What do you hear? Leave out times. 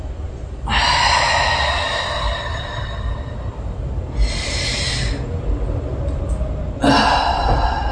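A woman's slow, deep breathing through cat-cow yoga stretches.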